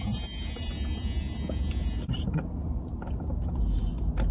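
A bright, high chime rings and fades out about two seconds in. Faint scattered clicks follow as a small baby-food container is handled.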